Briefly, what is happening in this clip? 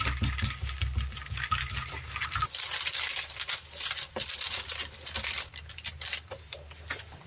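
Sticky lint roller run back and forth over a fabric pouch.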